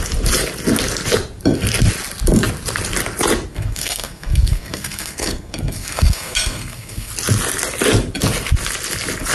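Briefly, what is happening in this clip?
Hands squishing and kneading a large mass of glossy slime mixed with floam beads: irregular squelching with frequent short crackles and clicks.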